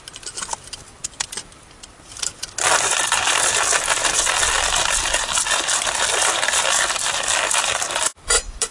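Light clicks and clinks of small gear being handled, then a steady hiss that starts suddenly about two seconds in and cuts off abruptly near the end, followed by a few more clicks.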